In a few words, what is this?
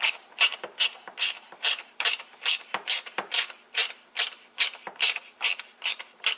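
ratchet wrench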